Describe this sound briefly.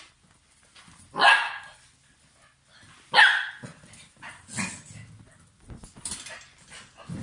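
Young puppies about seven weeks old barking during play: about six short, high, sharp barks spread out, with quieter scuffling noises between them.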